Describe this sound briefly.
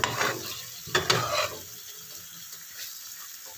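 A spatula stirring and scraping chicken feet and eggs through thick sauce in a wok, in many short, irregular strokes, over a steady sizzle from the sauce simmering on low heat.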